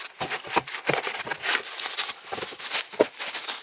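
Dry fallen leaves rustling and crackling in quick, irregular small clicks.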